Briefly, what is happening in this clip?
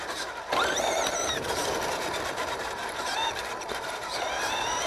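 Tamiya Lunch Box RC truck's electric motor and gearbox whining as it drives, the pitch rising and falling with the throttle, picked up by a camera mounted on the truck.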